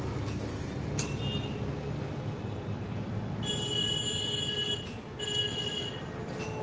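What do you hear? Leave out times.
Hammer knocking on iron at a small anvil a few times, over a steady low engine hum.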